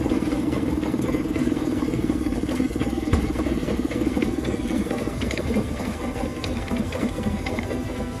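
Suzuki 20 hp two-cylinder four-stroke fuel-injected outboard idling at about 800 rpm, a fast even firing rhythm, growing a little quieter over the last few seconds.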